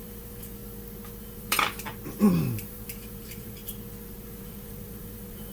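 Small screwdriver and tiny screws clicking and clinking against a plastic headlamp battery housing as its screws are taken out. There is a quick cluster of sharp clicks about two seconds in, then a short low sound that falls in pitch.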